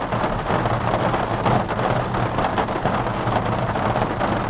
Soundscapes > Nature
Light Autumn Rain on the Metal Roof of the Car #002
The sound of November rain on the metal roof of the car
autumn, car, field-recording, metal, rain, raining, water, weather